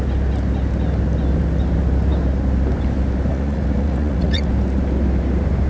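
Steady low hum of a fishing boat's motor over wind and water noise, with a brief high chirp about four and a half seconds in.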